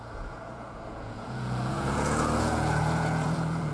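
Porsche 718 Boxster's turbocharged flat-four engine pulling the car through a bend. The engine note rises and grows louder to a peak about two and a half seconds in, then eases slightly as the car pulls away.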